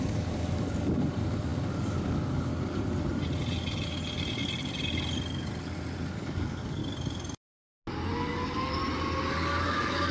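Engine of a small tracked rice-sack hauler running steadily as it crawls over soft field ground. The sound drops out for half a second about three-quarters of the way through; after that the engine note climbs slowly.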